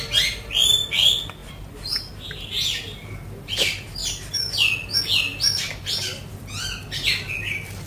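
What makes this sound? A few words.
animal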